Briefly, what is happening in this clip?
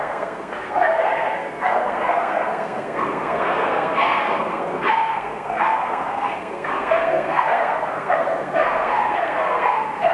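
Staffordshire Bull Terriers barking over and over, several at once, so the barks overlap without a break.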